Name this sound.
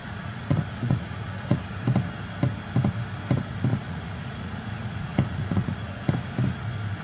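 steering column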